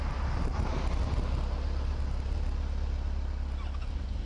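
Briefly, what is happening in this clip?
Motorcycle riding on the road, recorded by a bike-mounted camera: a heavy low wind rumble on the microphone.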